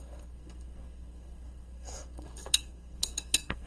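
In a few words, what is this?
chewing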